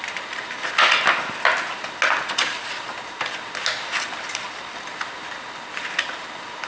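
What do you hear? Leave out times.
Origami paper being folded and creased by hand on a wooden table.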